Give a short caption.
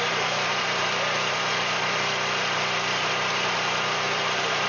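Champion 7000-watt portable generator's gasoline engine running steadily after its plugged carburetor jet was cleaned out.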